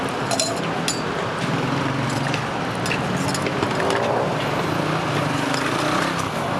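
Steady street traffic noise from passing cars and motorbikes, with an engine rising in pitch about halfway through. Several sharp taps of a chef's knife against a wooden cutting board come through on top as bananas are sliced.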